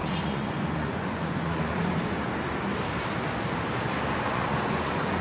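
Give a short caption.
City street traffic: cars and a bus running and passing at an intersection.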